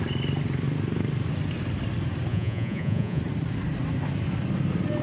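Several small motor scooters and a car running over the crossing, a steady mixed engine rumble of passing traffic. A faint steady high tone starts near the end.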